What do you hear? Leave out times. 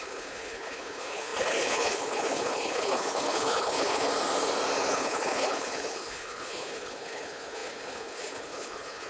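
Handheld hair dryer running, blowing short hair dry: a steady rush of air with a faint motor hum.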